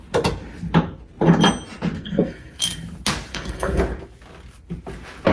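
Seatbelt angle bracket and bolt being handled on a VW Beetle's floor pan: scattered clinks, scrapes and knocks, with two louder clanks near the end.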